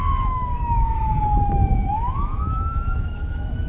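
Police sirens of a motorcade escort wailing: a slow wail that falls for about two seconds and then rises again, with a fainter second siren above it, over a low rumble.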